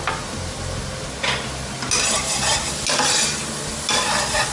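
Freshly added chopped onions sizzling in hot oil in a hard-anodised pot while a spatula stirs them. The sizzle swells with a scrape at each stir, about once a second from one and a half seconds in, after a couple of sharp clicks right at the start.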